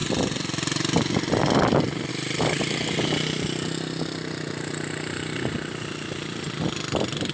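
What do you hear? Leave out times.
Motorcycle engine rising and falling in pitch as the throttle is opened and closed over and over, the bike ridden hard through tight turns around a cone course.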